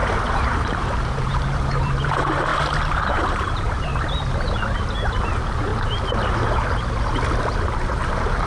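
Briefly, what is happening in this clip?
River current running past the stones at the water's edge, a steady rush of water.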